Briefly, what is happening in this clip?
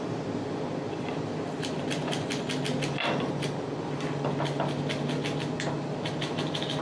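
Handling noise from a hot glue gun being worked over wooden bench slats: three sharp knocks.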